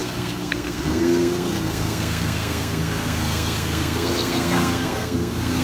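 Jet ski engine running steadily under way, getting louder about half a second in, with wind and water noise on the microphone. A brief voice is heard near the end.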